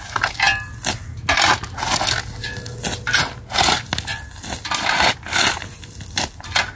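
Irregular scraping and scuffing with light clicks and clinks, of things being handled and worked, in quick short strokes several times a second.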